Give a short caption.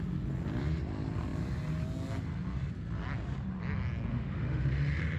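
Dirt bike engines running at a motocross track, their pitch rising and falling several times as they rev, over a steady low rumble.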